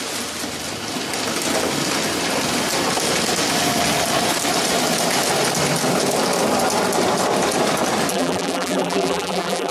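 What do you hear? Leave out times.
N-scale model freight train running on the layout's track.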